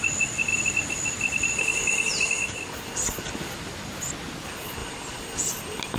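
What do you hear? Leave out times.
Rainforest insects buzzing and trilling.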